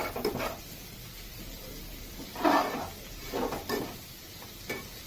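A steel spoon scraping and stirring spiced masala frying in an aluminium pot, several scrapes against the pot over a steady sizzle. The loudest scrape comes about two and a half seconds in.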